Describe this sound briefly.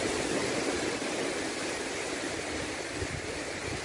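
Sea surf washing and breaking against shoreline rocks, a steady rushing wash, with wind buffeting the microphone in low, uneven rumbles.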